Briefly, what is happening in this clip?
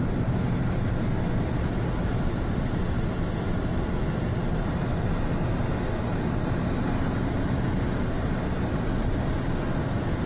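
Steady driving noise inside a moving vehicle's cab: a low engine hum under even road and wind noise.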